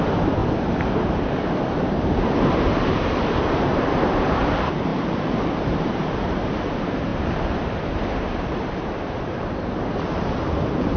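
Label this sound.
ocean surf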